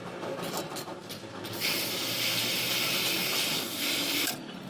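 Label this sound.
spray can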